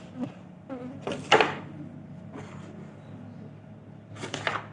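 Carrom striker shots on a wooden carrom board: a sharp click about one and a half seconds in and another near the end, over a faint steady buzz.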